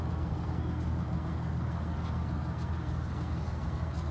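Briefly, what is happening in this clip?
1992 Acura NSX's 3.0-litre V6 idling steadily.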